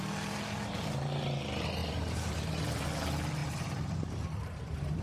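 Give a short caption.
Several demolition derby cars' V8 engines running hard in the dirt arena, revving up and down and overlapping one another.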